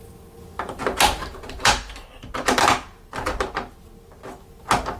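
A plastic bit holder and steel screwdriver bits clicking and knocking against the hard plastic insert of a tool case as they are handled and pressed into place: about five sharp clicks spread over a few seconds.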